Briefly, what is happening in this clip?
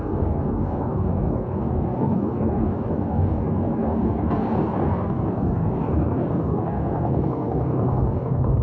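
An engine running steadily with a low hum, with indistinct voices now and then.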